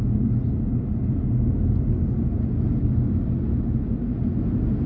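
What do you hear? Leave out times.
A car driving along a road.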